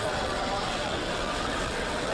Athens. Varvakios Agora - Central meat and fish market.